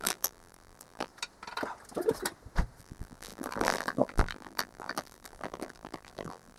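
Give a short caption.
Hand tools clicking and clinking against metal in a car's engine bay, in irregular sharp knocks.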